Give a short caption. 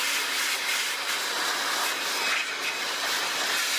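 Vacuum cleaner switched on.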